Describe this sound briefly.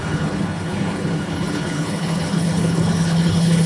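CNC router spindle running steadily as it machines a fibreglass-skinned foam composite panel on a clean-up pass, taking the foam layer down to the glass skin.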